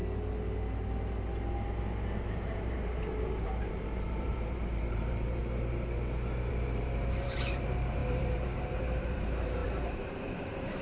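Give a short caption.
Running sound inside a Tobu 10030 series electric train as it accelerates: the traction motor and gear whine climbs steadily in pitch over the rumble of wheels on rail.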